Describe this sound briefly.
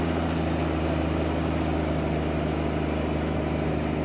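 Diesel engine of a Timberjack forestry forwarder loaded with logs running steadily as the machine drives slowly past, its pitch wavering slightly.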